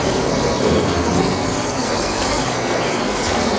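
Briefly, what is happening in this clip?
Automatic bottling line running, its star wheels and conveyor carrying plastic bottles.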